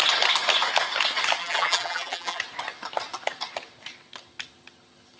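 Crowd applauding: dense clapping that thins to a few scattered claps and dies away about five seconds in.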